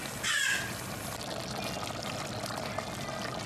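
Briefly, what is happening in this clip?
Metal spatula stirring mutton in a steel pot, scraping and knocking against the pot in irregular clicks over a steady sizzling hiss.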